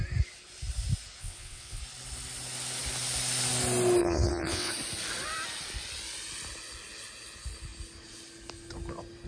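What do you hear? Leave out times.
Electric motor and propeller of an STM Turbo Beaver foam RC plane in flight.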